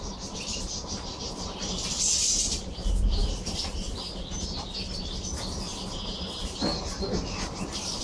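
A flock of European goldfinches twittering and chirping while feeding, with a louder burst about two and a half seconds in.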